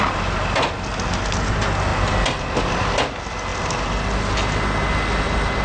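Heavy tow truck's engine running steadily while its boom lifts an overturned concrete mixer truck back toward its wheels. A few sharp metallic knocks from the truck and rigging stand out, the loudest about one, two and a half, and three seconds in.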